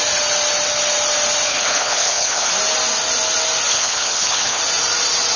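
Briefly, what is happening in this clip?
Two 1500 W vacuum motors running flat out, pulling air through two suction pads.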